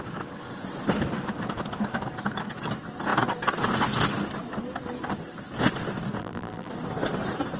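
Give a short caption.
Caterpillar excavator's diesel engine running under load while its bucket picks through demolition rubble, with repeated clanks and crashes of steel, wood and sheet metal being grabbed and dropped.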